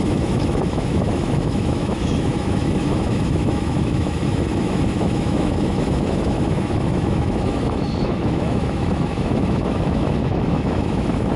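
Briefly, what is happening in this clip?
Wind buffeting the microphone of an action camera on a road bike coasting downhill at close to 30 mph: a loud, steady low rush.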